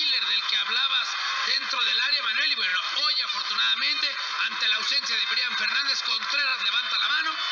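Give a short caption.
Continuous speech from a Spanish-language radio football commentary, thin-sounding with little bass.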